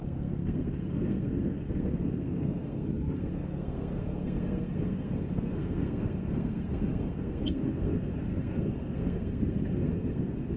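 Heavy wind buffeting the microphone while riding a motorcycle at road speed, with the engine's steady low hum underneath. It cuts off abruptly just before the end.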